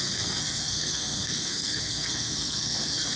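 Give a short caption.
Long-haired Chihuahua licking ice cream off a silicone stick: faint, scattered wet licks and tongue clicks, a few sharper ones standing out.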